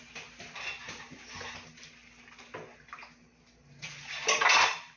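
Dishes being washed by hand in a kitchen sink: water splashing and dishes clinking, with a short, much louder rush of water about four and a half seconds in.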